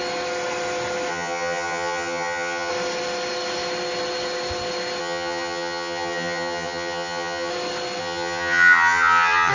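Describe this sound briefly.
Ridgid benchtop thickness planer running free with a steady whine.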